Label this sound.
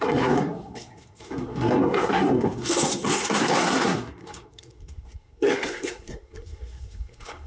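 scrap metal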